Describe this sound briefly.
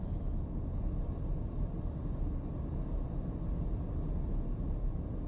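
Steady low rumble of a car driving along a road, tyre and engine noise with no change in speed.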